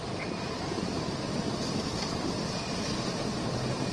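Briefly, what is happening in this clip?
Steady mechanical rumble with a constant hiss, like heavy machinery or a vehicle running, with a few brief louder swells.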